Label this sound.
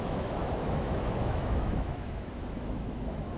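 sea waves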